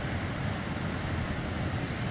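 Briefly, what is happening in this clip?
Steady, loud rushing of water falling in a waterfall, an even noise with no breaks.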